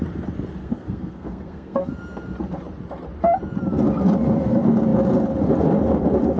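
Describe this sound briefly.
Ford F-350 pickup's engine running under load while its Boss snowplow pushes snow, with the blade scraping along the pavement.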